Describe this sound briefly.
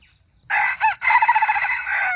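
Junglefowl rooster calling.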